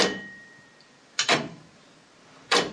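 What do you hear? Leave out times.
A slow, even ticking.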